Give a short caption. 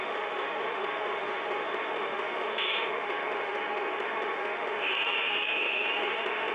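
QSI Quantum sound decoder in an HO-scale Atlas Fairbanks-Morse Train Master playing diesel engine sound through the model's small speaker as the locomotive runs. A steady engine drone.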